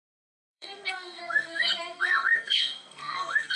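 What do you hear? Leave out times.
Lovebird chattering.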